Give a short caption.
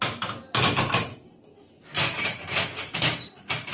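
Metal pan supports and burner parts of a gas hob being lifted off and set down on a stone counter. They knock and clatter in short irregular bursts.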